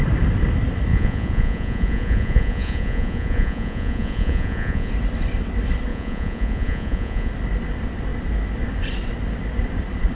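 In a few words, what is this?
wind noise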